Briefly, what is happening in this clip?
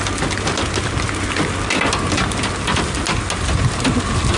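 Raindrops striking glass: irregular sharp taps over a faint steady hiss of rain, a few of them louder.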